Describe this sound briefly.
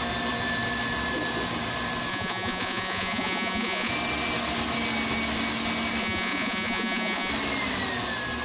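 Electric tilt-head stand mixer running with its whisk beating egg whites and sugar into a meringue, on the way to stiff peaks.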